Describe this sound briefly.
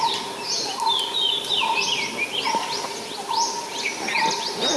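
Forest birds calling.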